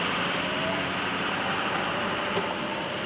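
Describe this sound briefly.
Road traffic: a motor vehicle drives past.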